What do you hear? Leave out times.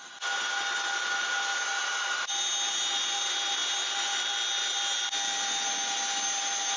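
CH-47 Chinook helicopter running with a steady high whine, several steady tones over a rushing hiss, heard from inside the cabin.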